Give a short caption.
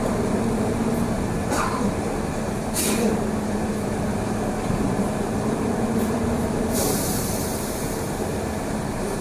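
Inside a moving trolleybus.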